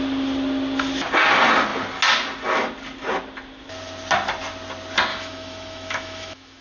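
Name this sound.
workshop handling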